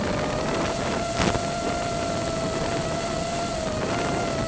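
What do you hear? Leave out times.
FPV quadcopter's brushless motors whining in flight: one steady high hum that wavers slightly in pitch with the throttle, over a constant noisy hiss.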